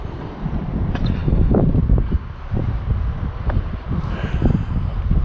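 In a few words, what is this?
wind noise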